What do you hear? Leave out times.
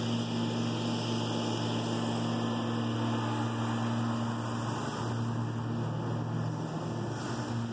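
An engine running at a steady speed, giving a constant low drone.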